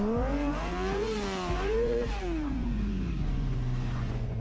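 Small stunt motorcycle's engine revved up and down through a 360° slide into a circle wheelie. The revs rise and fall a few times, then sink steadily over the last two seconds.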